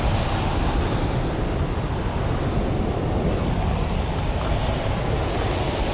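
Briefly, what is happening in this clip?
Ocean surf breaking on the rocks below a sea cliff, a steady rush of churning water, with wind buffeting the microphone.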